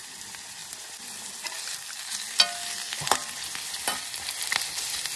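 Hot oil sizzling in a cooking pan while a spoon stirs, knocking against the pan several times; the loudest knock, about two and a half seconds in, rings briefly.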